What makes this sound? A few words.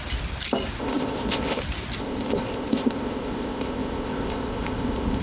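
rings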